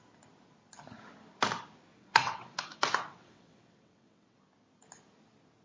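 Computer keyboard keys being pressed while a browser URL is edited: a few light taps, then four louder key strikes about one and a half to three seconds in, and a last faint pair of taps near the end.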